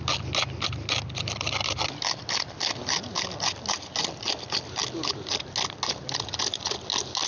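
Knife blade scraping the scales off a carp, in quick repeated strokes, several a second.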